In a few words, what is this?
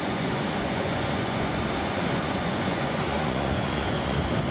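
diesel train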